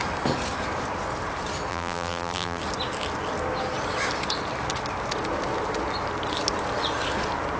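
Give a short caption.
Pet squirrel gnawing kernels off an ear of white corn: small irregular crunching clicks.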